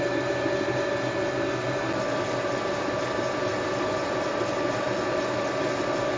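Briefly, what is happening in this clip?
Myford lathe running steadily with its spindle turning at about 330 rpm: an even motor and belt-drive hum with a few faint steady tones over it.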